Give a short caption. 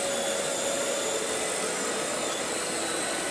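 Radio-controlled 1:8 Liebherr 954 model excavator working its hydraulics: a high whine from its pump and motors that shifts in pitch and breaks off as the boom and bucket move, over a steady din of hall noise.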